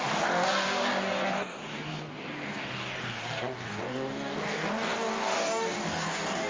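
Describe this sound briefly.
A pack of small rallycross hatchback race cars running hard in close company, their engines revving and sliding up and down in pitch as they accelerate and lift through the corners.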